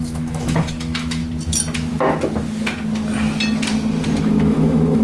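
Dishes and cutlery clinking on a wooden table around a cup or bowl on a saucer, with one sharper clink about two seconds in, over a low steady drone.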